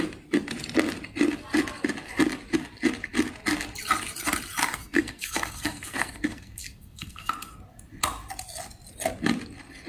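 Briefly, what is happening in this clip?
Hard clear ice cubes being bitten and chewed.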